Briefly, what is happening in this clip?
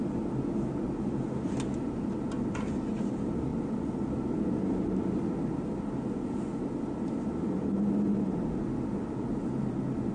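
A car being driven slowly, heard from inside the cabin: a steady low rumble of engine and tyres on the road.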